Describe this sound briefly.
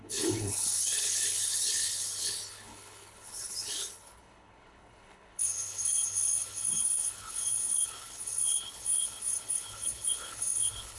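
High-speed air-turbine dental handpiece cutting the palatal margin of a typodont upper incisor for a full-crown preparation.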